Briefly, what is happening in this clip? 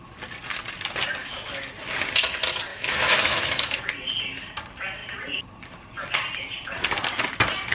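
A plastic bag of rice cakes rustling and crinkling as it is opened and emptied into a frying pan, with many small clicks and knocks.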